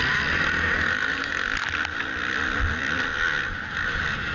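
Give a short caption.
Kawasaki motocross bike's engine heard on board, run hard at high revs as it races through the pack.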